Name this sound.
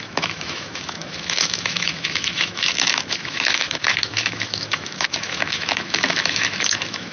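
slime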